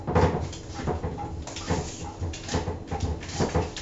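Kitchen clatter: an irregular run of short knocks and clicks from pots, utensils and a knife being handled on the counters.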